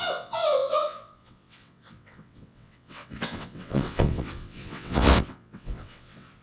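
A Labrador puppy gives a few short whimpering cries, then nuzzles and brushes against the camera, making loud scuffing and bumping noises on the microphone about three to five seconds in.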